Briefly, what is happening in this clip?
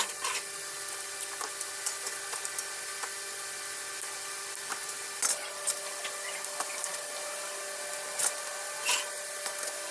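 Hand tools at work: scattered taps and clicks.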